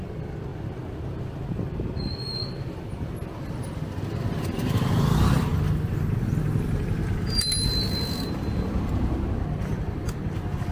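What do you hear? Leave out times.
Street traffic: motorcycles and cars passing with engines running, their rumble swelling and fading as each goes by, and a few short horn toots.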